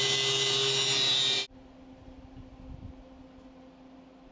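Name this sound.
welder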